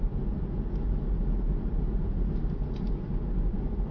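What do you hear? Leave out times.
Steady low rumble of a car's road and engine noise heard from inside the cabin while driving.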